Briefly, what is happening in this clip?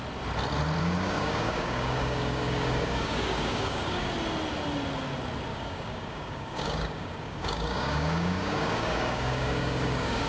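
A combine harvester's diesel engine running loud and steady after a quick rise in revs.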